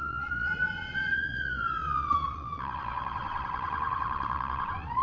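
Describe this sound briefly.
Several police sirens on passing patrol cars and pickups sounding at once: overlapping wails that rise and fall.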